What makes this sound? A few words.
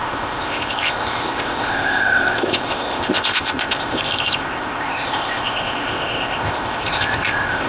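adhesive tape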